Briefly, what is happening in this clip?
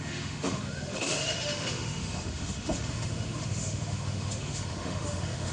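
Steady low hum of a running motor engine.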